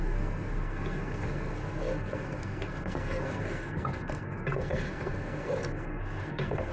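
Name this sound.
spatula stirring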